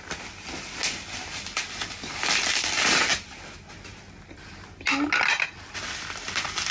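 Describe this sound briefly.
Plastic bubble wrap crinkling and rustling as it is pulled apart by hand, in irregular bursts with a couple of short pauses.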